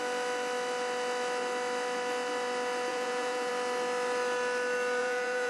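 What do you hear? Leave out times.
Reverse-osmosis desalination unit running in production: its pumps and motors make a steady, loud drone with a clear, constant mid-pitched whine and higher overtones over a hiss.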